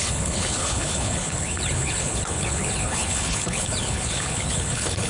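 Small birds chirping in short calls over a steady high-pitched insect drone, with one sharp click about two seconds in.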